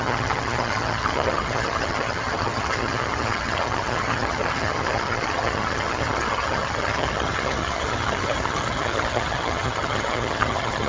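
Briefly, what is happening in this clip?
Shallow creek running over rocks: a steady rush and babble of flowing water.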